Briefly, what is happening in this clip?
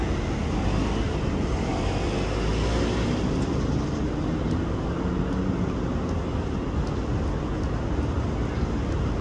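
Diesel railcar's engine running steadily as the train approaches slowly, heard from a distance over a steady background hum of urban traffic.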